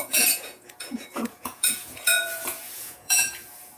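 Metal spoon clinking and scraping against a soup bowl as soup is spooned up: a series of sharp clinks, a few of them ringing briefly.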